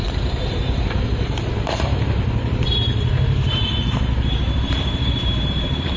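A cricket ball striking a bat once, a single sharp crack about one and a half seconds in, over a steady low outdoor rumble.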